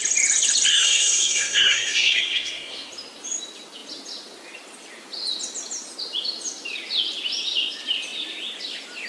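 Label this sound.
bird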